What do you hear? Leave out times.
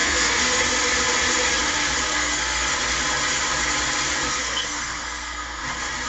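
KitchenAid 8-quart commercial stand mixer's 1.3 HP motor running at top speed (speed 10), its flat beater turning in an empty stainless bowl.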